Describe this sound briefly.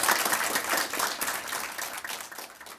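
Audience applauding.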